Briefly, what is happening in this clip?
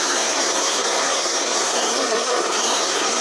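Handheld hair dryer running steadily, blowing a dog's coat dry: a loud, even rush of air with a thin high whine on top.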